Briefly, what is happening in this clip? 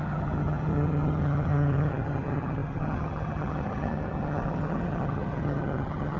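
Yamaha MT-15's 155 cc single-cylinder engine running through its stock exhaust while riding.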